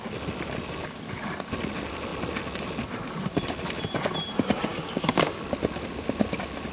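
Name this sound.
horse hooves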